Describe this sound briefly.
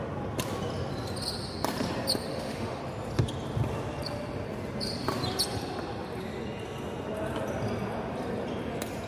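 Badminton being played on a wooden indoor court: sharp cracks of rackets hitting the shuttlecock and short squeaks of shoes on the floor, over indistinct voices echoing in a large hall.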